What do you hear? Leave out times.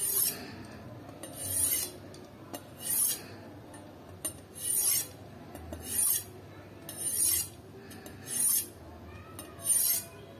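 Carbon-steel knife blade drawn stroke after stroke along a flat abrasive sharpening steel (masat), giving a rasping scrape with each pass.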